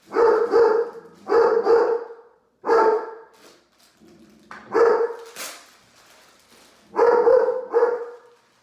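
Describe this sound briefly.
A dog barking loudly in repeated bouts of sharp barks.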